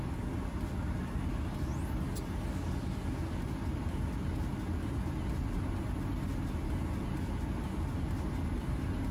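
Steady low rumble of a car's engine and tyres on a snow-covered road, heard from inside the cabin while driving slowly.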